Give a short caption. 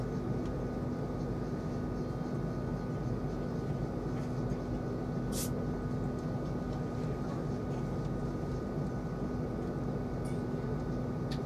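Steady interior hum of a standing Class 390 Pendolino electric train.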